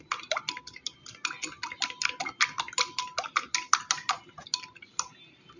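Eggs being beaten in a ceramic bowl: a utensil taps rapidly against the bowl, several clicks a second, some with a short ring from the bowl, pausing briefly near the end.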